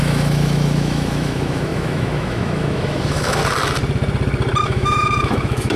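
Yamaha Ego scooter's single-cylinder engine running as it rides up and pulls to a stop, with a surge of noise as it passes close about three and a half seconds in and two short high squeals as it stops. It then settles to an even idle.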